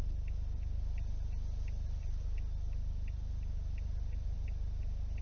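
Steady low rushing roar of the flood-swollen Tama River, heard from inside a stopped car, with a regular light tick about three times a second over it.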